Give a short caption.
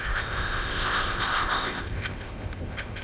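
A donkey nibbling and chewing at its own hind hoof and leg.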